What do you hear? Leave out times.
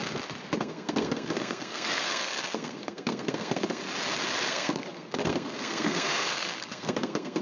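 Fireworks display.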